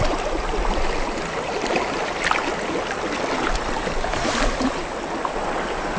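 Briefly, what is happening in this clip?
Small, shallow creek flowing over rocks close by: a steady rush of water, with a few faint knocks.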